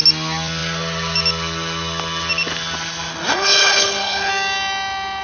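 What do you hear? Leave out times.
Brushless electric motor and propeller of a ZOHD Dart XL flying wing: running at low idle.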